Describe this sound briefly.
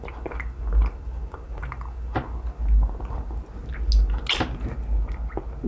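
A person biting and chewing a bone-in chicken wing close to the microphone.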